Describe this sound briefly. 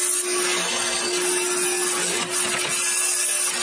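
A mortising machine's motor runs steadily with a strong humming tone as its square chisel bit cuts mortises in walnut.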